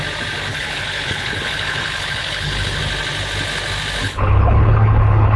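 JCB 3DX backhoe loader's diesel engine running steadily. About four seconds in, the sound switches abruptly to a louder, lower engine drone.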